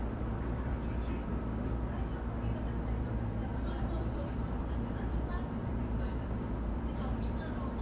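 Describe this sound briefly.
Sotetsu commuter train heard from inside the car, giving a steady low hum as it creeps into a station at walking pace, slowing almost to a stop.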